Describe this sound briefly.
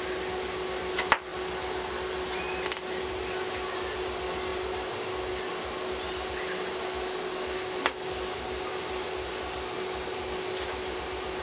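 TIG welding arc running: a steady hum over an even hiss, with a few sharp clicks scattered through it.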